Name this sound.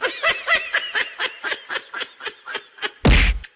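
stick whack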